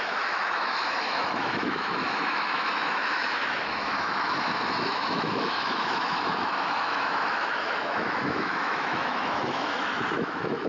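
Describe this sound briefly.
Pilatus PC-12 NG's single Pratt & Whitney PT6A-67P turboprop engine running at taxi power, a steady turbine whine over propeller noise, as the aircraft taxis past.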